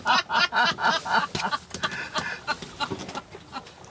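Women laughing heartily in quick, rhythmic ha-ha bursts that trail off about two to three seconds in.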